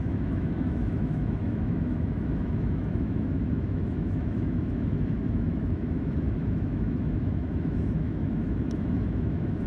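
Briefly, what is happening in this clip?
Steady cabin noise inside a Boeing 737-700 in flight: a loud, even low rumble of airflow and its CFM56-7B turbofan engines, with faint steady higher tones over it.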